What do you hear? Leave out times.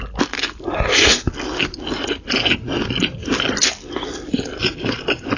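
Close-miked eating sounds of Indomie mi goreng noodles.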